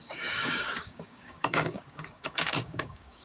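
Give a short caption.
Handling noise from a wooden beehive and its brass thumb nuts.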